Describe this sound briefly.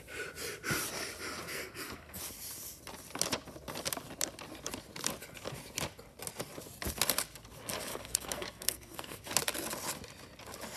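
Wrapping paper being handled, rustling and crinkling with irregular crackles.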